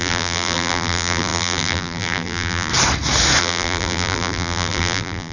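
Footsteps crunching through dry cut grass and straw at an irregular pace, over a low rumble of wind on the microphone.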